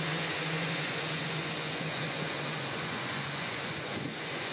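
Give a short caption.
Airbus A340-300's four CFM56 jet engines running at low thrust as the airliner taxis: a steady whine.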